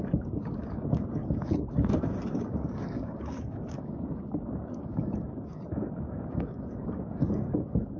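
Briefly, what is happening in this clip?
Wind buffeting the microphone and choppy sea water slapping against the hull of a small wooden outrigger canoe, with scattered light knocks.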